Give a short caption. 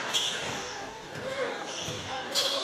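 A basketball being dribbled and bounced on a hardwood gym court, with repeated short knocks throughout. Indistinct voices of players and spectators are heard under it.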